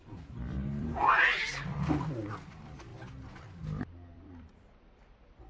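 Pig-tailed macaque screaming: a loud cry from about a half to two and a half seconds in that rises sharply in pitch, followed by a shorter call about four seconds in.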